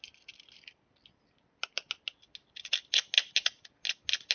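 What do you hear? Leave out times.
Handling of a plastic toy car-carrier case: its clear plastic lid clicking open on its clips, and die-cast toy cars rattling and clacking as they are pulled from the plastic slots and set down on a table. Irregular clicks and short scraping bursts.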